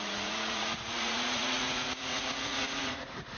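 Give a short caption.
BMW E36 325is's 2.5-litre straight-six engine running hard on track, its pitch rising and falling with the revs.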